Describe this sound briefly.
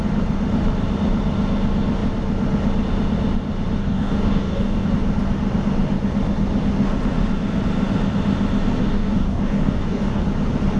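Steady in-cab drive noise of a truck cruising at highway speed: a constant low engine drone mixed with tyre and road rumble.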